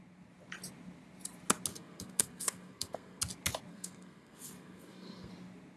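Computer keyboard typing: about a dozen quick keystroke clicks, beginning about half a second in and stopping about four and a half seconds in, as a short search term is typed. A faint steady low hum lies under it.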